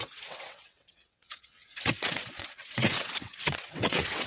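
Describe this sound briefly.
A hand blade digging and scraping dry soil away from a large buried tuber: irregular crumbling and scraping of earth with sharp clicks of the blade.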